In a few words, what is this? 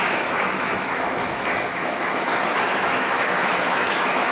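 applause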